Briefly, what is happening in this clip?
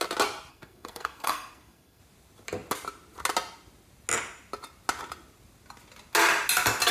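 A printed metal tin box being opened and handled: the metal clatters and small tubes rattle inside it in several irregular bursts.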